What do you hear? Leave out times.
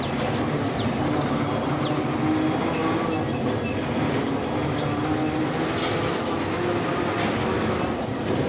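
Combine harvester's diesel engine running steadily as the machine drives along a rough dirt track, with scattered metallic clatter from the moving machine.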